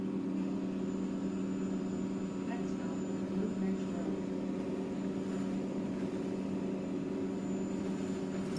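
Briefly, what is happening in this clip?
Inside a TTC 2009 Orion VII NG diesel-electric hybrid bus on the move.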